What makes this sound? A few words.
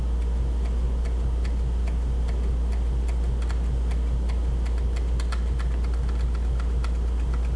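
computer keyboard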